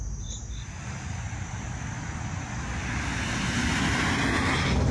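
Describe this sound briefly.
A car passing on the road.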